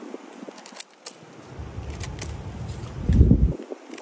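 Morakniv Companion Spark knife whittling a stick of wood: a run of short, sharp shaving and scraping cuts of the blade on the wood. A low rumble swells briefly past the middle and is the loudest sound.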